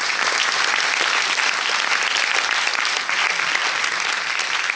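Audience applauding: dense, steady clapping from a full cinema hall.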